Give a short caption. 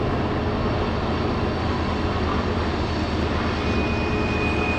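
Diesel-electric locomotives of a long freight train running with a steady, deep engine drone, with a few brief high-pitched squeals over it.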